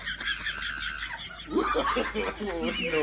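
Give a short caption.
Laughter.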